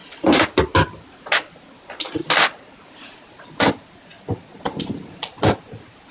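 About ten sharp clicks and knocks, irregularly spaced: handling noise as a metal-cased bench power supply and its cable are moved and set up on a desk.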